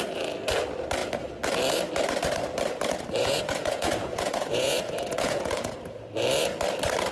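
A car engine revved over and over, one sharp rev about every second and a half, with crackling pops between the revs.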